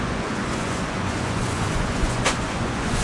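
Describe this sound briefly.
Steady noise of sea surf and strong wind, with wind rumbling on the microphone.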